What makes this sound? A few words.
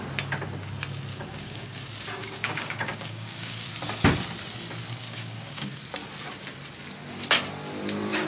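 knife chopping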